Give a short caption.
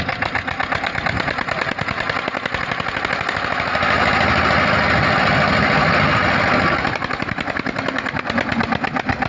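Eicher 241 tractor's single-cylinder diesel engine running under load as it pulls a trolley full of sand, with a rapid, even exhaust beat.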